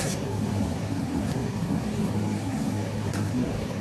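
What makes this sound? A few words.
kitchen utensils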